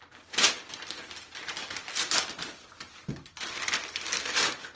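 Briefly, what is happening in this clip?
Plastic FedEx shipping mailer crinkling and tearing in irregular bursts as it is pulled open and a cardboard box is drawn out.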